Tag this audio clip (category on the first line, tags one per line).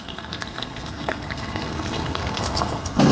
Sound effects > Vehicles
car
clang
loose
metal
slow